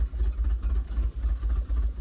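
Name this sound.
truck engine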